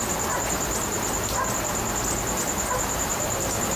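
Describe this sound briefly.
Cricket trilling steadily at a high pitch.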